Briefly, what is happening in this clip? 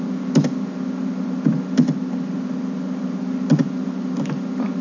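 Computer keyboard keys pressed one at a time: a handful of separate clicks with pauses between them, over a steady low hum.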